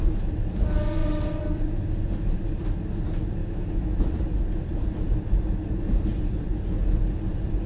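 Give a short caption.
JR Hokkaido KiHa 40 diesel railcar running under way, heard from inside the passenger cabin: its original, non-direct-injection DMF15HSA engine drones steadily, with the transmission in converter stage, and the wheels click over short rail joints.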